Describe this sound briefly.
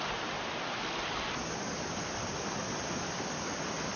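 Shallow mountain stream rushing over a stony riffle, a steady wash of water.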